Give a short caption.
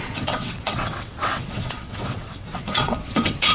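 Front brake caliper being worked loose and lifted off the disc, with scattered metal clicks and knocks from the caliper and tools.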